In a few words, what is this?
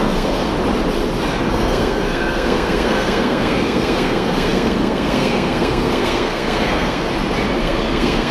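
train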